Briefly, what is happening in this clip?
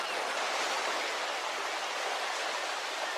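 Sea waves washing on a shore, rising and falling in slow swells.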